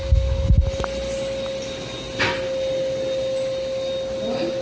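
A steady single-pitched hum of unknown origin sounds throughout. About half a second in there are a few loud, low thumps of handling. A little under two and a half seconds in there is a brief paper rustle as a glossy catalogue page is turned.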